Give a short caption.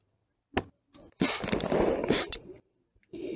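Rustling and scraping handling noise in several short spells, with a few sharp clicks, as an Oculus Rift headset is pulled on and adjusted on the head.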